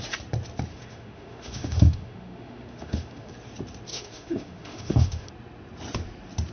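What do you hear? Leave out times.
Australian Shepherd puppies' claws and paws clicking and scrabbling on a hardwood floor as they wrestle. The clicks and taps come irregularly.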